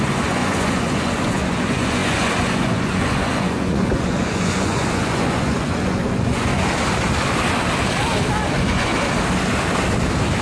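Shoreline ambience: small waves washing and wind rushing over the microphone, a steady noise with a faint low engine hum underneath.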